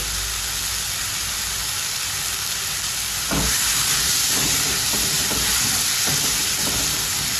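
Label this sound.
frying food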